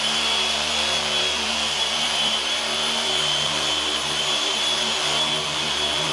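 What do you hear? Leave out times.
Electric polisher with a buffing pad starting up and running at a steady speed with a high whine over a lower drone, buffing rubbing compound into dull paint on a lawn tractor hood.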